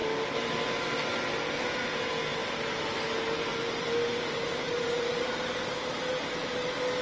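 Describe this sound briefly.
Large honing machine running, its rotating hone working inside a 20-inch hydraulic cylinder bore.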